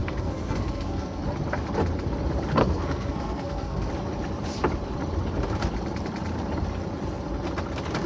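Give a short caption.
A small boat's motor running steadily, with scattered sharp knocks and clicks of gear being handled on board.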